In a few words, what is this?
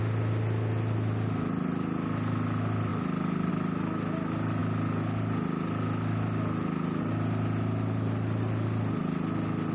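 shredder machine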